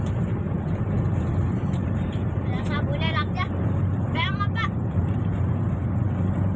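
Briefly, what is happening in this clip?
Steady engine and road drone heard inside the cabin of a moving passenger van, with a constant low hum. A few short snatches of voices come through over it.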